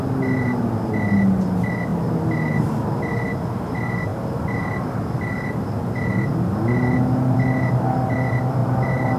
Sound effects > Animals
Crickets 2 Davis 08112025
Crickets while plane flies overhead.
prop, Crickets